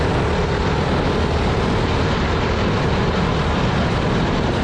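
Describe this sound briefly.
Small racing kart engine running hard at racing speed, a loud steady drone heard from a microphone mounted on the kart, with dirt and wind noise mixed in.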